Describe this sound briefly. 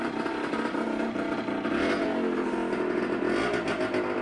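Yamaha DT50's single-cylinder two-stroke engine idling through its original stock exhaust, a steady buzzing run.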